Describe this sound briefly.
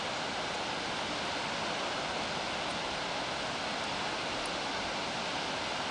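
Gullfoss, the two-tiered waterfall on the Hvítá river, rushing steadily and loudly as the water plunges into the gorge.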